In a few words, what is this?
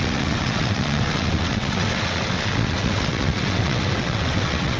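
tractor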